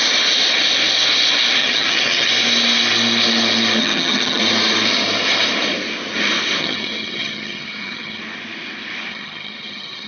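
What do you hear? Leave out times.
Pilatus PC-12 single-engine turboprop taking off.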